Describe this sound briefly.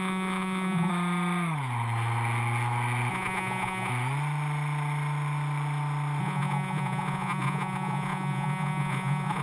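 Electric motor and propeller of a foam RC plane, heard from a camera on the airframe: a loud, steady buzzing whine whose pitch steps down with throttle changes.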